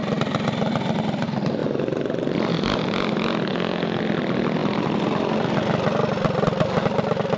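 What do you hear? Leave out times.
Mini bike engines running and revving, their pitch rising and falling.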